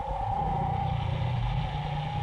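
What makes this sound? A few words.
dredge machinery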